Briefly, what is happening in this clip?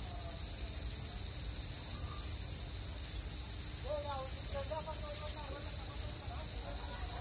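Night-time insect chorus: crickets trilling in one steady, unbroken high-pitched tone.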